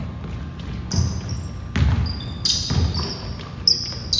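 Basketball play on an indoor court: the ball thumps on the floor at irregular intervals while sneakers squeak on the floor, the squeaks getting more frequent from about a second in.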